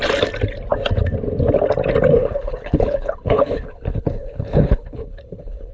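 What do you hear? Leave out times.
Sea water sloshing and splashing around an action camera at the surface as it dips in and out of the water, with bubbling and irregular knocks.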